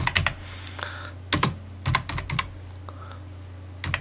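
Computer keyboard typing in a few short runs of keystrokes with pauses between them, over a faint steady low hum.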